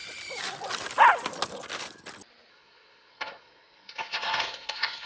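Dogs scuffling at a small RC car, with a dog's loud bark about a second in among rapid clattering. The sound cuts off sharply, then comes a brief knock and a couple more seconds of rattling, clattering noise.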